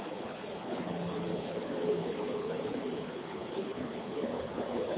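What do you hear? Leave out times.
Steady, high-pitched chorus of insects trilling without a break. A faint low hum comes and goes underneath.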